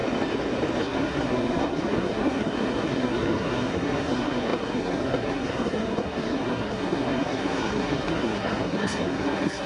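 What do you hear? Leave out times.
Class 55 Deltic locomotive's twin Napier Deltic two-stroke diesel engines running under power at the head of the train, heard from an open carriage window, mixed with the steady rumble of the carriages' wheels and an occasional click over rail joints.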